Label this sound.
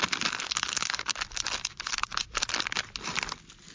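footsteps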